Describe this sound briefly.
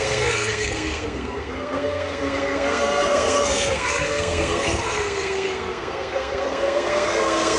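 Racing superbike engines at full race pace, several overlapping engine notes rising and falling in pitch.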